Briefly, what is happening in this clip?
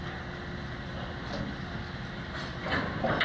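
Low, steady rumble of the docked ferry MV Virgen Peñafrancia IX's engines as its mooring line is being cast off.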